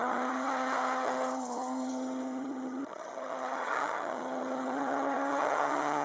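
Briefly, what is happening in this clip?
Two rally cars in turn on a snowy forest special stage, each engine revving up and held at high revs under hard throttle over a hiss of tyres on snow.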